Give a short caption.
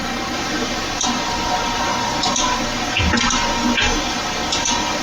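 Computer mouse clicking.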